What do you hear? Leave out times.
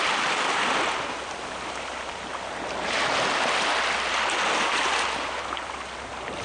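Small waves breaking and washing up on a sandy beach.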